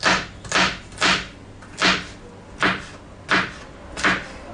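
Kitchen knife slicing a pepper into strips on a plastic cutting board: a steady run of about nine sharp knife strikes on the board, roughly two a second at first, spacing out slightly after a couple of seconds.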